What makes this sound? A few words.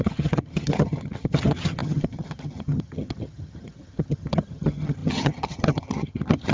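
clicking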